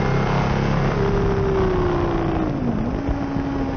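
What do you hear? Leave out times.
Onboard sound of a Suzuki sportbike's engine at race pace, over a steady rush of wind.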